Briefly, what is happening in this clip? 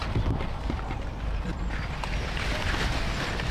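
Corn leaves and stalks rustling and crackling as hands handle the plants and pull silk from the ears, with scattered light knocks.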